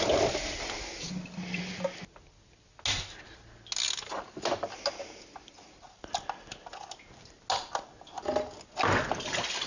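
Hand tools clicking and clinking against engine parts while parts around a VW 2.0T engine's water pump are unbolted, with a few sharp knocks and a brief hum in the second second.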